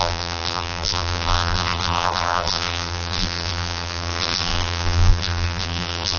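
Pond-side ambience: scattered bird chirps and whistles, with a short rattling trill about one and a half seconds in, over a steady low wind rumble on the microphone.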